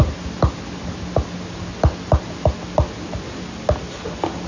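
About a dozen faint, irregularly spaced light clicks, a stylus tapping and working on a tablet's glass screen, over a faint steady hum.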